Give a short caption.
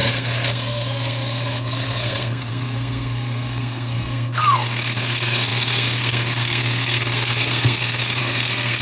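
LEGO Mindstorms EV3 motors and plastic gear trains whirring as the gantry machine drives its axes.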